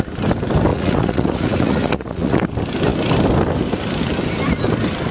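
Wind buffeting the microphone: a steady, fluctuating low rumble, with two sharp clicks a little after one and a half seconds in.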